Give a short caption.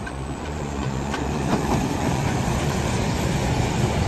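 Diesel locomotive engine running.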